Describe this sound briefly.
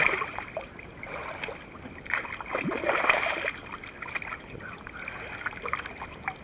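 A hooked fish thrashing and splashing at the surface as it is fought in on rod and line in shallow water.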